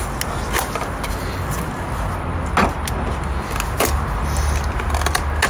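Yellow utility knife cutting into a white sneaker. Sharp clicks come at irregular intervals, about five of them, over a steady low rumble.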